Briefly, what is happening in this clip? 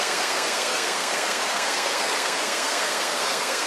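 Akiu Falls plunging into its pool, with the river rushing over rocks below it.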